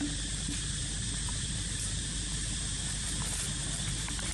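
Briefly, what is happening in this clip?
Outdoor woodland ambience.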